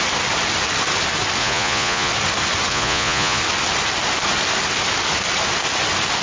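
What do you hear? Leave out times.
Steady rain falling, an even hiss sprinkled with sharp ticks of individual drops.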